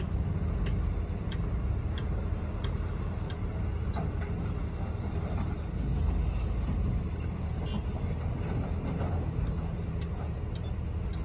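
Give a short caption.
Diesel engines of crawler excavators and queued dump trucks running steadily, a low steady rumble, with scattered knocks and clatter of rock being dug and loaded.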